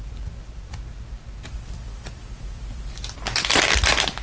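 A few faint soft ticks, then from about three and a half seconds in, loud crinkling of a clear plastic bag wrapped around a squishy toy as it is picked up and handled.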